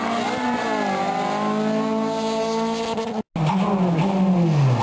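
Rally car engine running hard at high revs, its pitch fairly steady with small rises and falls. After a brief dropout about three and a half seconds in, another rally car's engine is heard, its pitch falling and rising in quick sweeps as it comes off and back onto the throttle.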